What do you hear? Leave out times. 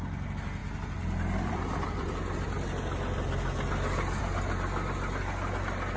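Diesel engine of a small Komatsu D20P crawler bulldozer running steadily.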